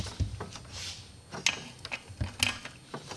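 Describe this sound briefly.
Scattered, irregular clicks and knocks of hand tools and parts being handled in a car's engine bay.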